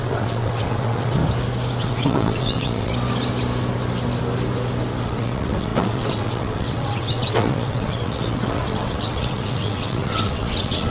mono-atmo-smkh60
mono fisherman village
fisherman, village, mono